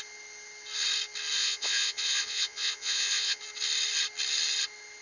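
Turning tool cutting the end grain of a spinning cherry bowl blank on a wood lathe: a run of hissing, scraping cuts as shavings peel off, starting and stopping in short passes and ending about four seconds in, over a faint steady hum.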